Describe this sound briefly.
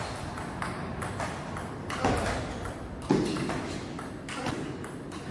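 Table tennis ball clicking back and forth off the paddles and table during a rally, a quick irregular run of sharp ticks.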